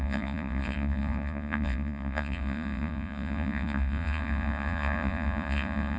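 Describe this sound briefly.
Wind buffeting the microphone of a bike-mounted camera, with the mountain bike's knobby tyre rolling over concrete and dirt and frequent short clicks and knocks from the bike jolting over bumps.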